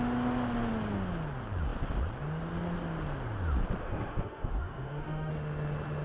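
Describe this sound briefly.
Brushless outrunner electric motor and propeller of an RC model Cessna 182, heard from on board.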